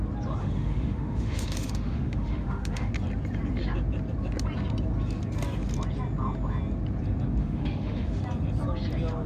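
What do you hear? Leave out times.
Cabin noise inside a CRH380A high-speed train running at speed: a steady low rumble, with scattered faint voices.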